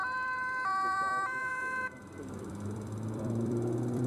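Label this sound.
siren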